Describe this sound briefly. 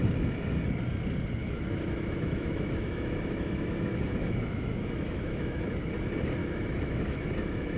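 Honda CRF250L Rally's single-cylinder four-stroke engine running steadily under way on a sandy dirt track, heard from the bike's onboard camera.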